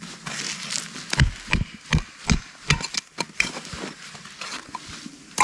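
Batoning firewood: a baton knocking on the spine of a scandi-grind bushcraft knife as it splits wood. There are five sharp knocks in quick succession, then a few lighter ones.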